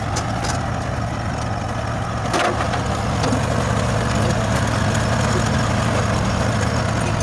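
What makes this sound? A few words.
combine harvester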